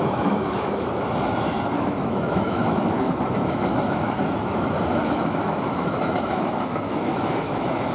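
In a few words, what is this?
freight train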